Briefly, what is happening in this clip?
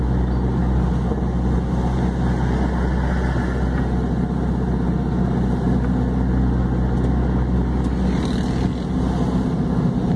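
Steady engine hum and road noise inside a moving vehicle's cabin, with two brief small dips in level.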